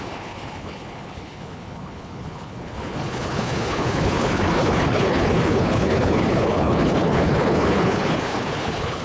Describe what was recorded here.
At the beach, Sound of the waves, Near the waves, Zoom H2n MS+XY